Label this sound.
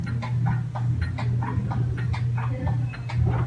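model train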